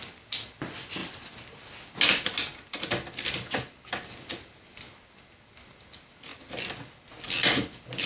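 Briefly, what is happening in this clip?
Light metal clinks of a socket and small ratchet being picked up and fitted.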